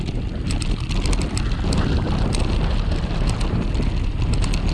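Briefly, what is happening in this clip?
Wind buffeting the microphone of a camera riding on a bicycle, over the rumble of tyres rolling on a dirt forest track, with small clicks and rattles.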